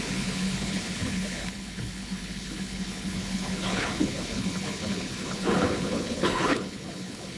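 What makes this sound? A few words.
steam locomotive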